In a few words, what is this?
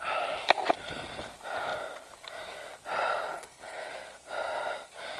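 breathing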